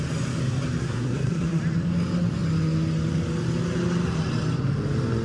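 Several demolition derby car engines running loud together, their pitch rising and falling as they rev.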